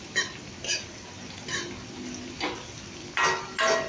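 A metal spatula knocking against a metal kadai while the frying chillies, cumin and onion are stirred. There are about six sharp taps, the last two loudest, each with a short metallic ring.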